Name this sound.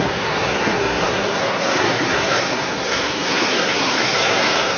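jet airliner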